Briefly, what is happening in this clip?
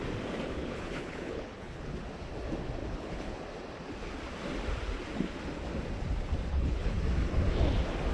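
Sea waves washing and foaming against shore rocks, swelling and easing in several surges.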